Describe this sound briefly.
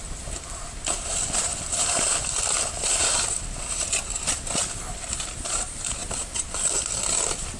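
Aluminium foil crinkling and rustling in irregular bursts as a foil-wrapped baked sweet potato is handled and unwrapped.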